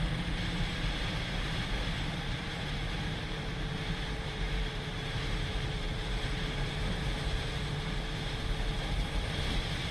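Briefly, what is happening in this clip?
Sport motorcycles cruising at steady road speed, the engines' note holding level with a few slight shifts in pitch, under heavy wind rush on a helmet-mounted camera.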